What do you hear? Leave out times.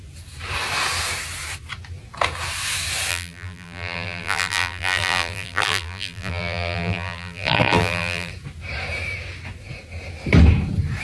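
Soft rustling swishes of long hair being handled and combed through with the fingers, with a few sharp clicks of handled objects.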